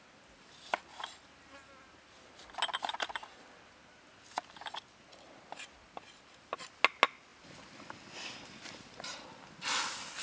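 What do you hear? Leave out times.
A chef's knife chops limes on a wooden chopping block, giving sharp knocks singly and in quick clusters.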